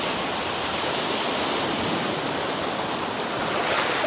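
Choppy sea water splashing and rushing in a steady hiss, with a slightly louder splash about three and a half seconds in.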